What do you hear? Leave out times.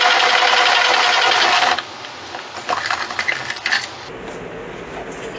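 Plastic salad spinner spinning freshly washed salad greens.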